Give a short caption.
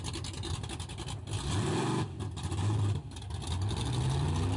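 Drag-racing mini pickup's engine running with a few throttle blips.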